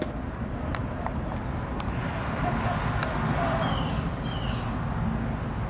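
Outdoor street ambience: a car passes, its noise swelling and easing off over a few seconds. A few light clicks are scattered through it, and two short, high, falling chirps come near the middle.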